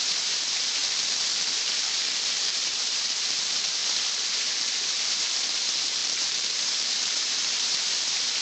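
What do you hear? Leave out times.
Steady rain falling, a constant hiss.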